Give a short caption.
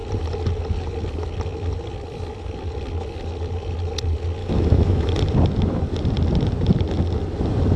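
Wind buffeting an action camera's microphone over the rumble and rattle of a mountain bike riding fast on a dirt forest trail.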